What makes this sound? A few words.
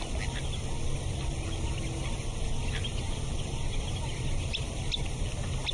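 bird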